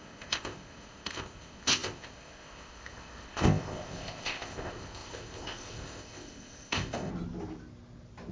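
Otis Series 1 elevator's sliding car doors closing. A run of sharp mechanical clicks comes first, the loudest a little over one and a half seconds in. Then the doors slide and shut with a thump about six and a half seconds in.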